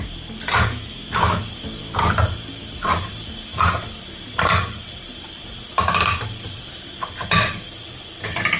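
Manual tin opener being cranked around the rim of a metal can, a short crunching click with each turn of its knob, about ten turns at a slow, uneven pace.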